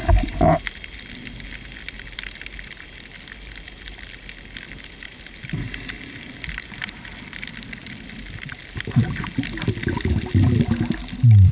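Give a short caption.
Underwater ambience.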